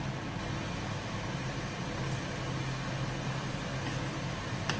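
A kitchen fan running: a steady low hum with a hiss. One faint click near the end.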